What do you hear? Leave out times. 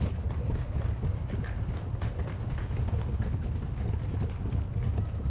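Wind buffeting the microphone while walking: a steady, unsteady-edged low rumble with faint hiss above it.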